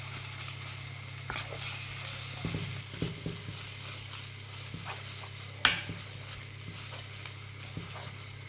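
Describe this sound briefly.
Wooden spatula stirring and tossing shrimp and glass noodles in a nonstick wok, with a light sizzle of frying and scattered sharp knocks and scrapes of the spatula against the pan. A steady low hum runs underneath.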